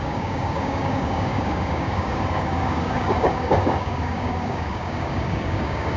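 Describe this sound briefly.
Interior ride noise of a Class 323 electric multiple unit under way.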